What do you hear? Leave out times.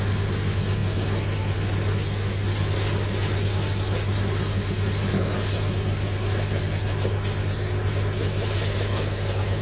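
Small single-cylinder model steam engine running on low-pressure compressed air, under 3 psi, giving a steady low hum with a faint whir that holds constant throughout.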